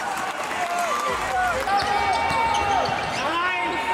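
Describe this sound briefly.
Live basketball court sound: a ball bouncing on the hardwood and sneakers squeaking in short rising and falling chirps, with players' voices in the arena.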